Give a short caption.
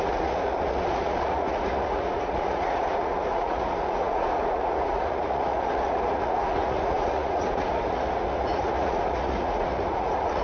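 Passenger train coaches running across a steel truss railway bridge: a steady rumble of wheels on rail with light clatter throughout.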